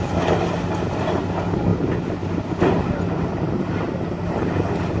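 Tracked hydraulic excavator's diesel engine running steadily as its bucket breaks up a small concrete building, with crunching and clattering of rubble. A loud knock comes nearly two and a half seconds in.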